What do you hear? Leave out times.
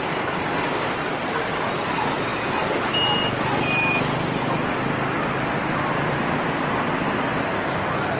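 Steady city street traffic.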